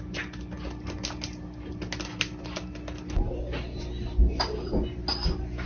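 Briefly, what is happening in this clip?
Kitchen utensils and dishes being handled.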